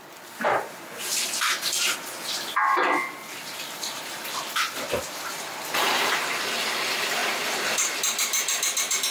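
Soy milk being poured from a stainless steel bowl into a stainless steel stockpot, with metal knocks and clatters of the bowl against the pot rim, then a steady rush of pouring liquid. A fast run of ticks, about seven a second, comes near the end.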